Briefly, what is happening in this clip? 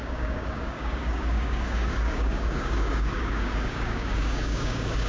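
City street ambience: steady road traffic noise with a heavy low rumble.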